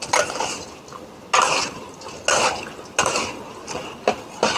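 Metal ladle scraping and knocking against an aluminium wok as raw glutinous rice is stir-fried in a little oil, in about seven irregular strokes.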